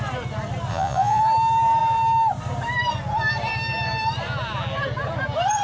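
Motorcycle engine running steadily in a burnout pit, a continuous low rumble, with spectators shouting and whooping over it. There is one long held whoop about half a second in, more calls around the middle, and another near the end.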